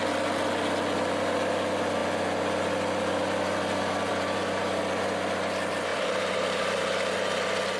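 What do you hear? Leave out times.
Minneapolis-Moline G1350 tractor engine idling steadily, its pitch held even throughout.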